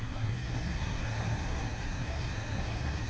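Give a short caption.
Aeroprakt A22 light aircraft's engine and propeller running steadily at low taxi power as the plane rolls slowly over grass.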